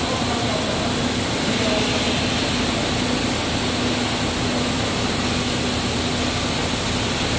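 Bread-dough processing machinery running steadily: an even hiss with a constant low hum.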